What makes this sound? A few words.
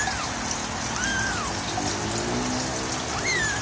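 kitten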